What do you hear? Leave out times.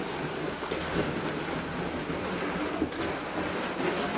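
A loaded sled dragged over snow by a draft cow, the sled scraping and the snow crunching unevenly.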